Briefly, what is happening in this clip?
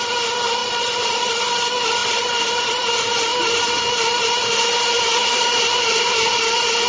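Robotic MIG welding arc on thick steel plate: a steady hissing crackle with a buzzing hum that steps up slightly in pitch.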